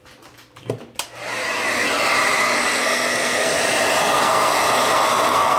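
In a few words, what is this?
hair dryer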